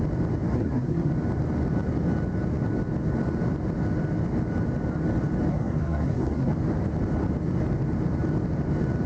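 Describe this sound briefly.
Cabin noise of a Boeing 737-900ER under takeoff thrust, heard from a window seat over the wing: its CFM56-7B turbofans and the airflow make a loud, steady, deep roar through the takeoff roll and climb-out.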